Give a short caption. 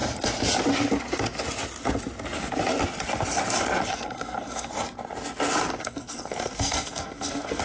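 A cardboard trading-card collection box being opened by hand.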